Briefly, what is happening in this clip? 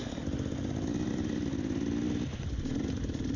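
Enduro dirt bike engine running as the bike is ridden on a trail.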